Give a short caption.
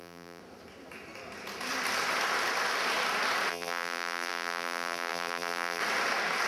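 Audience applauding.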